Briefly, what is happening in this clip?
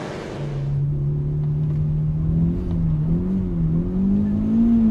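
A BMW Z4 coupé going by on a soaked track, its engine note rising under a loud hiss of tyre spray.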